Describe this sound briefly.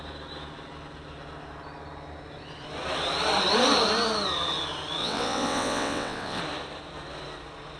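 XK X350 quadcopter's motors and 8-inch carbon propellers whirring in flight, the pitch sweeping up and down in arches. It is loudest in three spells.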